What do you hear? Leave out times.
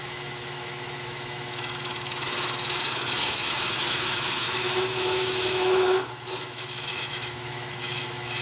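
A blade trimming a layered leather cue tip.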